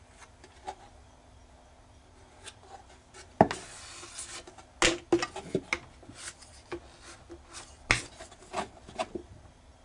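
Wooden spatulas (hera) working sabiji lacquer paste: a short rasping scrape about three and a half seconds in as a spatula is scraped across the lacquered work board, then scattered sharp clicks and taps of the spatulas against the board and the lacquered box. The sharpest clicks come just before the scrape and about seven and a half seconds in.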